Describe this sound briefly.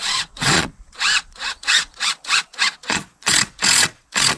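Cordless drill spinning up with a brief whine.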